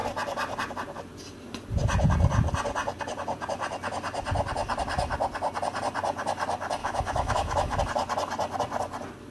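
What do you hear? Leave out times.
A £2 coin scratching the latex coating off a paper scratchcard, in quick rasping strokes. The strokes come in runs broken by a few short pauses.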